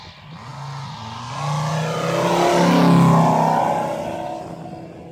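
Giant-scale RC AT-6 Texan's Moki 250 five-cylinder radial engine in a low flyby. The engine note swells to its loudest about three seconds in, drops in pitch as the plane passes, and then fades away.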